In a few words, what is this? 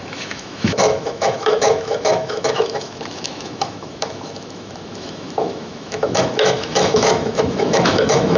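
chisel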